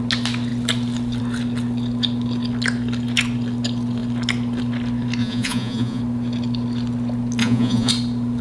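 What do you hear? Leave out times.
Close-up chewing and crunching of fried lobster tail: scattered crisp crunches and mouth clicks.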